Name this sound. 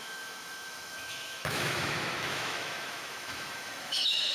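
volleyball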